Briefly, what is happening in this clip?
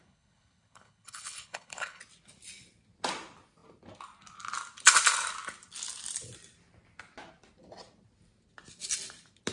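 Plastic novelty makeup cases being handled: irregular short scrapes, clicks and crinkling rustles.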